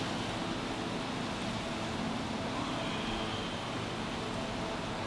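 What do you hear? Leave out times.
Steady background hiss and rumble with no distinct events.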